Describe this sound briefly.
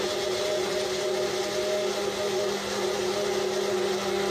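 Single-serve personal blender crushing frozen pineapple and strawberries in juice.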